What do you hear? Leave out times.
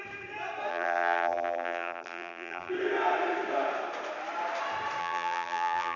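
A group of young basketball players shouting and chanting together in a team huddle, a victory cheer after a win.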